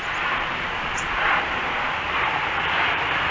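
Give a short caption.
Steady outdoor background noise, a hiss with a low rumble and slow swells, with a few faint, short high-pitched chirps.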